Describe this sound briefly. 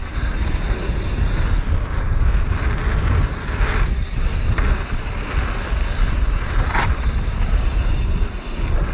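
Wind buffeting an action camera's microphone on a mountain bike descending a fast dirt flow trail, with a heavy, steady rumble from the ride and a few brief lulls.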